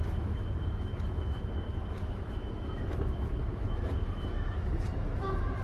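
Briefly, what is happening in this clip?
Low, steady rumble of passing traffic.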